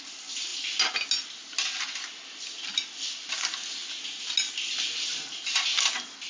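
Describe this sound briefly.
Sliced rice cakes sliding and clattering out of a stainless steel pot into a cast-iron pan, with metal scraping.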